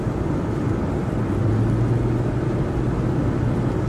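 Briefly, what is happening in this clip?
A car driving at freeway speed: steady road and tyre noise.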